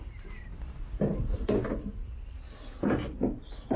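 Peugeot 107 bonnet safety catch clicking free, then the metal bonnet being raised and propped open: one sharp click at the start, followed by a few softer knocks and clunks.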